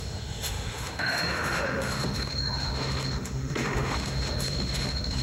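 Footsteps rustling through cabbage leaves, with a rapid high-pitched pulsing trill coming in short spells and one sharp click about four seconds in.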